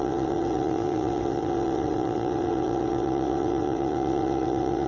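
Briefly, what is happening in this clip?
Air compressor motor running with a steady hum of several fixed tones, powering a paint spray gun.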